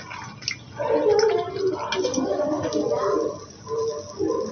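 Kantharappam (wheat-flour and jaggery batter fritter) deep-frying in hot oil, a steady sizzle with scattered crackles.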